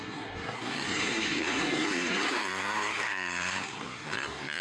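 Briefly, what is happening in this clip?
Motocross bikes racing on a dirt track, their engines revving up and falling back over and over as riders accelerate and ease off.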